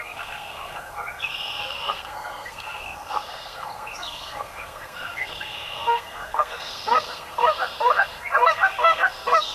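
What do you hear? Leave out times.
A flock of large marsh birds calling.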